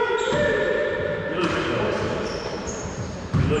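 Paddleball rally on a hardwood racquetball court: long, high squeaks of sneakers on the floor, and one sharp hit of the ball about three and a half seconds in, ringing in the enclosed court.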